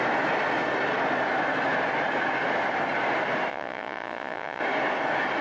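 Steady, loud rushing noise with no clear tone or rhythm.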